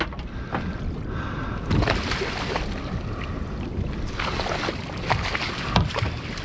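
A hooked redfish thrashing and splashing at the surface beside a boat, the splashing coming in two bursts over steady wind noise on the microphone, with a couple of sharp knocks.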